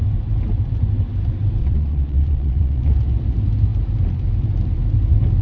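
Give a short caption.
Steady low rumble of road noise inside a car driving on a rain-soaked freeway, with rain hitting the car.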